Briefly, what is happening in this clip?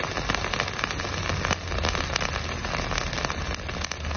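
Raw chicken wing skin and fat sizzling and crackling where a red-hot iron ball sits on it, a dense, even crackle like rain.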